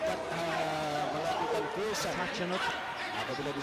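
A man speaking: match commentary.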